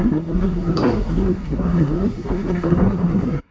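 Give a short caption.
Wooden cable reel turning on a steel bar axle as double-braid rope is pulled off it.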